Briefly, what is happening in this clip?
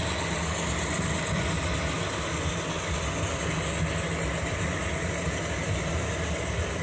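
HO scale model freight train led by CSX diesel locomotives running past, a steady engine-like running sound with the rattle of cars on the track.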